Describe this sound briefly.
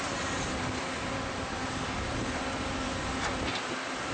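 Diesel engines of Caterpillar crawler excavators and ten-wheel dump trucks running together at a dig.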